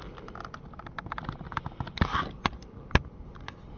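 A stack of glossy Donruss Optic football cards being handled and flipped through in the hands: a quiet run of light clicks and ticks from the card edges, with a brief slide and a few sharper clicks in the second half.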